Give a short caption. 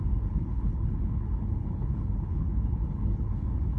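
Steady low rumble of a Boeing 737-800's CFM56-7B engines and airflow heard inside the cabin, on approach with the flaps extended, with a faint steady tone running above it.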